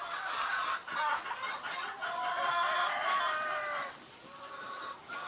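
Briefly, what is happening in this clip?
Many hens clucking and calling at once.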